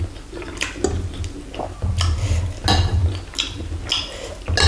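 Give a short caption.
Metal spoon and fork clinking and scraping against a ceramic bowl: a string of short sharp clinks.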